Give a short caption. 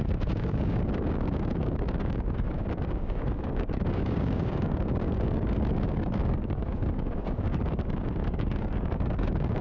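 Steady rush of wind buffeting the microphone over the noise of a jet boat running at speed across a river, its engine and the water against the hull blending into one continuous roar-free din.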